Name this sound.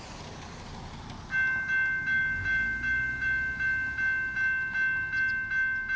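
crossing bell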